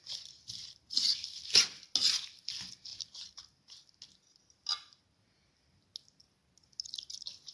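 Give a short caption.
A spoon stirring a thick okra and chickpea-flour batter in a bowl: quick, irregular scrapes, clicks and wet squelches of the spoon against the bowl.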